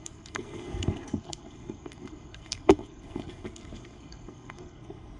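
Blue slime being squeezed and stretched by hand, giving scattered small sticky clicks and squelches, with one sharper pop about two and a half seconds in.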